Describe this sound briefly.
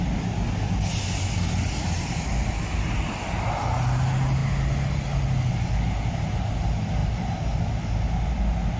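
Diesel city buses running as they pull past at a bus interchange, with a steady low engine rumble.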